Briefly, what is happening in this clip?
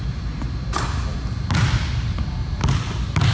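Basketball bouncing on a hardwood gym floor.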